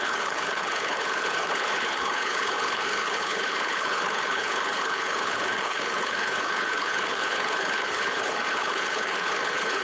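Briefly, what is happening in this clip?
Steady mechanical whirring and hiss with a constant high whine, unchanging in level throughout; no sound of the game itself.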